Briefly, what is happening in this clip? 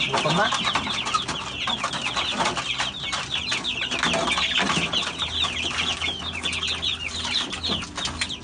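Chickens and chicks calling in their coops.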